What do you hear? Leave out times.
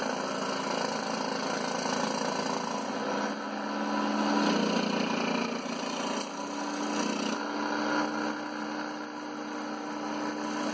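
Scroll saw running steadily, its blade cutting through MDF as the piece is fed by hand, a constant motor hum that swells slightly now and then.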